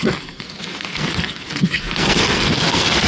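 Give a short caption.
Leaf litter on the forest floor rustling and crackling in several swells as it is disturbed, with scattered sharp snaps and knocks.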